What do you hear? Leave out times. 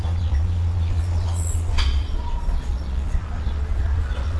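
Outdoor lane ambience.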